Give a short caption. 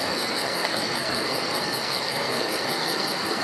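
Crickets chirping in a steady, evenly pulsing drone.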